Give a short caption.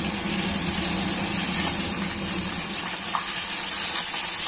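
Flour-coated chicken wings deep-frying in hot oil in a wok: a steady, even sizzle.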